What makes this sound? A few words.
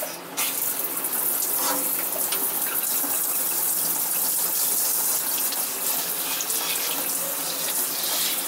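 shower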